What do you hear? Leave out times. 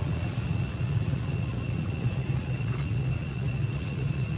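A steady low rumble with a constant thin high-pitched whine over it.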